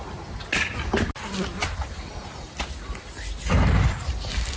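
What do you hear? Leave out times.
Metal spoon scraping and tapping in a frying pan and spooning minced-meat filling into a hollowed quince: a few light clicks and scrapes.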